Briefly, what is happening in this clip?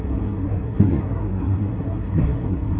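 Tosa Kuroshio Railway 8000 series diesel railcar running along the line, heard from on board: a steady diesel drone with wheels clicking over rail joints now and then.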